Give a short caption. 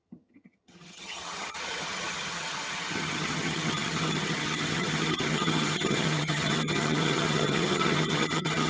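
Electric drill with a tubular cutting bit grinding a hole through 10 mm aquarium glass, in the last couple of millimetres before breaking through.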